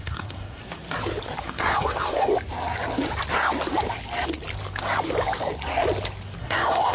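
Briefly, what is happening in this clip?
A ladle stirring thick, creamy seafood soup in a large metal pot.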